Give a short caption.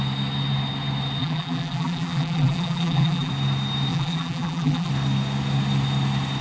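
Deutz-Fahr 5690 HTS combine harvester running steadily under load while cutting spring barley: a loud, even engine hum with a constant high whine above it and the noise of the working machinery.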